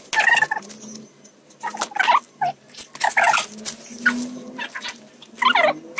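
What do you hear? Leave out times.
An animal calling over and over: a string of short pitched calls that rise and fall, with faint clicks in the gaps.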